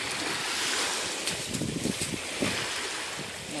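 A dog digging with its front paws in wet sand, a few short scrapes and slaps about halfway through, over small waves lapping at the shore and wind on the microphone.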